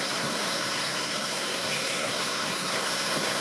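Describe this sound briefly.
Model railway train running on the track: a small electric motor's thin whine over a steady hiss of wheels on rails, swelling and easing a little in loudness.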